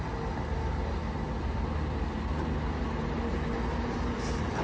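Diesel engine of a Kobelco hydraulic crawler excavator running steadily under load as it digs soil and loads a dump truck.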